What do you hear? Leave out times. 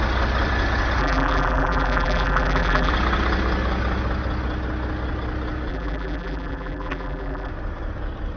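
Scania 113M 360 truck's 11-litre straight-six diesel engine idling steadily.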